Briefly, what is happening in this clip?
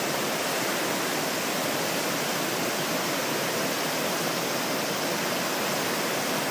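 Steady rush of a mountain river's whitewater tumbling over rocks in a gorge, an even unbroken roar of water.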